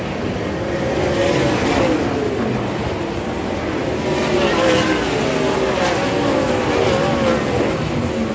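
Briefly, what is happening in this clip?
Several 410 sprint car V8 engines race around a dirt oval. Their overlapping notes rise and fall as the cars power down the straights and lift for the corners.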